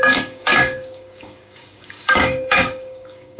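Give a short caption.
Wooden spoon knocking and scraping against a pan while stirring lamb pieces and curry spice together, a few sharp knocks in pairs, each leaving the pan ringing briefly.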